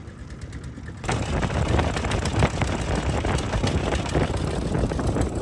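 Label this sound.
boat engine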